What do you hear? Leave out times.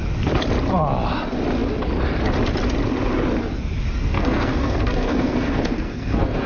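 Wind rushing over the microphone and tyre roar from a downhill mountain bike riding fast down a dirt track, a steady loud noise with brief dips.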